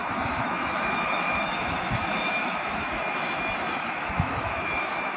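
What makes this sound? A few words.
zipline trolley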